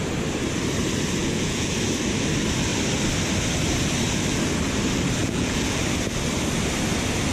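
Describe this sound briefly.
Water pouring over a low dam spillway: a steady rushing noise with wind buffeting the microphone.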